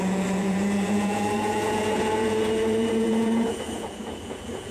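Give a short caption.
Class 317 electric multiple unit's GEC G315BZ DC traction motors whining and rising in pitch as the train accelerates away.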